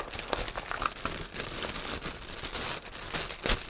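Plastic crinkling and rustling as small zip bags of diamond-painting drills are handled and rolled up inside a clear plastic sleeve, with a louder crackle about three and a half seconds in.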